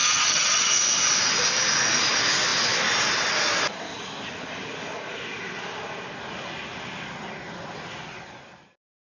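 SOKO G-2 Galeb jet trainer's single Rolls-Royce Viper turbojet running as the aircraft taxis past: a loud rush of jet noise with a steady high whine. About three and a half seconds in it drops abruptly to a quieter rush that fades away about eight and a half seconds in, ending in a second of silence.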